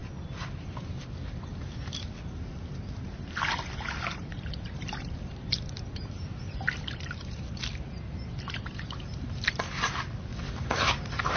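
Hands squeezing and kneading soaked bread and crumb fish bait in an aluminium plate, giving irregular short wet squishes that grow busier toward the end. A splash of liquid is poured onto the mix partway through.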